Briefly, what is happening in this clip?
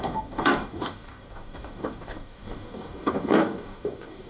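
A few scattered clicks and knocks of a screwdriver and hands working at a tumble dryer's control panel, as its top fixing screws are undone.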